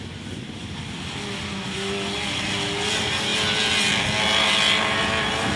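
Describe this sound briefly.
A pack of Austin Mini race cars accelerating hard together, several engine notes overlapping. Each one revs up, drops back as it changes gear, and climbs again.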